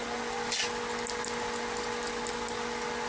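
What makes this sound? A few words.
craft knife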